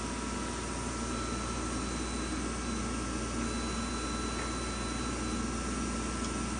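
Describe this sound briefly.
Hauser S 35-400 CNC jig grinder switched on and running: a steady mechanical hum and hiss with a thin, high, steady whine.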